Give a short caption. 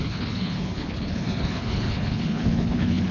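Steady mechanical motor hum with propeller-like tones.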